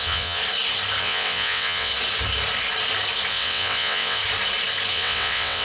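Food sizzling as it fries in oil in a pan: a steady hiss.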